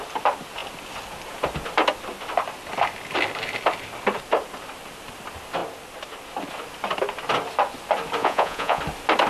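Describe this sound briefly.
Close-up food-handling sounds.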